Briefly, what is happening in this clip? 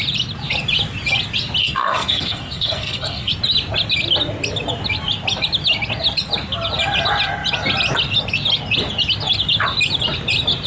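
Young chicks peeping rapidly and continuously.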